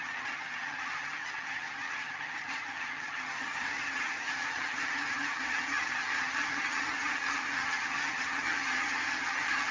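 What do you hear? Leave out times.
A large flock of barnacle geese calling, a dense overlapping chorus of honks.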